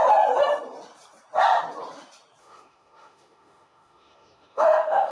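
A dog barking: three loud barks, one at the start, one under two seconds in and one near the end.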